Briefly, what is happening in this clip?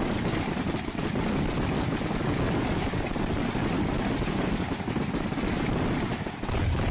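Aerial fireworks barrage: a dense, continuous rattle of bursting shells and crackling stars, like rapid gunfire.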